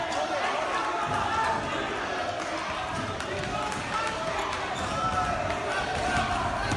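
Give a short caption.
Basketball game in a gym: a ball bouncing on the hardwood floor with players' and spectators' indistinct voices echoing around the hall.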